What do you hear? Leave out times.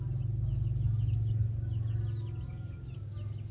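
A hen and her young chickens calling and clucking.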